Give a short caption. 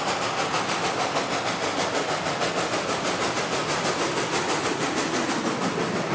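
Reading & Northern 425, a 4-6-2 steam locomotive, approaching under steam with a passenger train and growing steadily louder.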